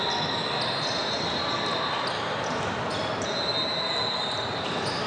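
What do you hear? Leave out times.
Basketball game on a hardwood court: the ball bouncing and sneakers squeaking, with the echo of a large gym hall.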